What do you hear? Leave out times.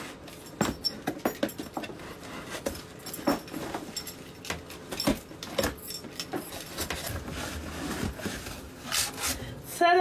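A bunch of keys used to slit the packing tape on a cardboard shipping box: repeated scraping, clicking and tape tearing, with the keys jangling and the cardboard rustling.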